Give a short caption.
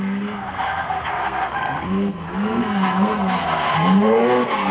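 BMW E36 with a swapped-in M54B30 3.0-litre straight-six drifting: engine revs climbing and dropping again and again as the throttle is worked, with the rear tyres squealing and skidding on the asphalt.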